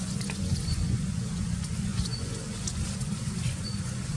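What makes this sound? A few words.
outdoor ambience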